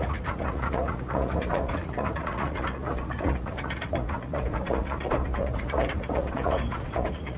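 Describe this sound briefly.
Running machinery: a dense, continuous crackling clatter over a steady low rumble.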